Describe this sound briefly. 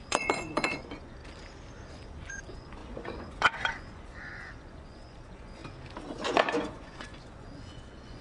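Chunks of scrap cast iron clinking and clattering as they are handled and dropped.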